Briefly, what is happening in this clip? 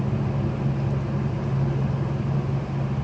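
Steady low mechanical hum of a running appliance motor or fan.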